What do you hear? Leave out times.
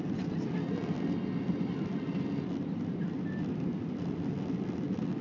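Steady cabin noise inside an Airbus A320 on approach: the low, even rush of its jet engines and the airflow over the fuselage.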